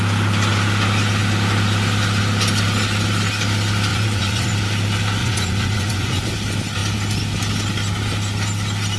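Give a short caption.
John Deere 6510 tractor's six-cylinder turbo diesel running steadily under load, pulling two John Deere 1590 seed drills while planting.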